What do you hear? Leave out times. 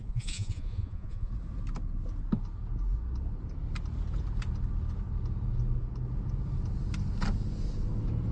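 Inside the cabin of a 2020 Honda Pilot Touring.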